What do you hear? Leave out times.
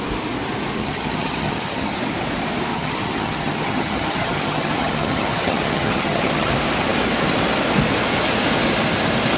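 Rain-swollen mountain stream rushing and splashing down a rocky channel in spate after typhoon rain.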